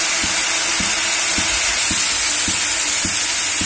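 Onion and spice masala sizzling in hot oil in a frying pan, a steady hiss with faint soft ticks about twice a second.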